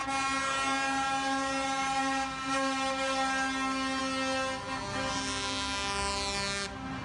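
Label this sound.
siren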